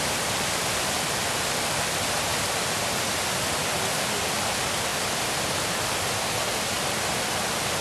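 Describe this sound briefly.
Mountain stream cascading down a rocky waterfall, its white water rushing in a steady, even hiss.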